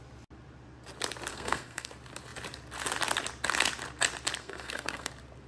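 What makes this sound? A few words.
plastic pouch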